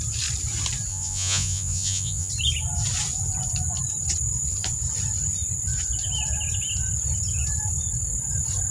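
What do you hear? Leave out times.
A steady high insect drone with faint bird chirps, over scattered scrapes and knocks as a man climbs a tree trunk.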